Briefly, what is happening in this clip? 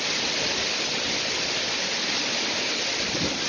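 Tall waterfall pouring into a rocky pool close by, a steady, even rush of falling water with runoff splashing over the rocks.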